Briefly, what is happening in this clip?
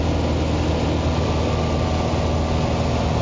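Beechcraft Sundowner's four-cylinder Lycoming engine and propeller droning steadily, heard inside the cockpit. The engine is at the reduced power set for the approach, with the tachometer showing a little over 2,000 RPM.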